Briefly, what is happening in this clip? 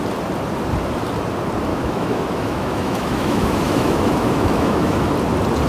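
Sea surf washing steadily against the rocks, a continuous wash of noise, with wind on the microphone.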